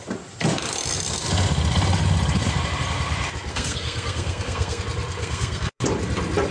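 A scooter's small engine starts with a click about half a second in, then runs steadily.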